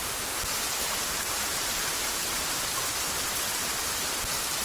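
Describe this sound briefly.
A steady hiss fades out.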